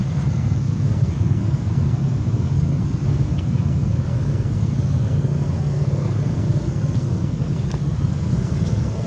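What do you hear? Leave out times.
A steady low outdoor rumble without a clear beat, with faint voices and a few light ticks now and then.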